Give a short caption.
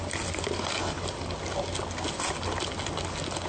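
White-tailed deer feeding at a seed and corn pile: irregular crunching and crackling clicks from chewing and from stepping in dry leaves, over a low steady hum.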